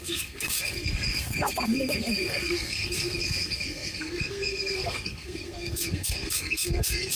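Pigeon cooing softly, a low wavering coo under a steady high whine, with a quick run of sharp clicks in the last two seconds.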